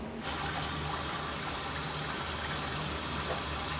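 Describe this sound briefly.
Water running steadily in a commercial kitchen, over the low hum of kitchen machinery.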